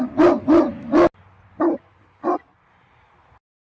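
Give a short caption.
Anatolian shepherd barking.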